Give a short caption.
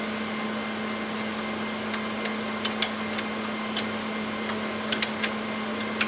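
Scattered small clicks and taps as a module with blue plastic latches is worked loose and pulled out of an IBM Power 595 server, over a steady low hum with a faint high tone.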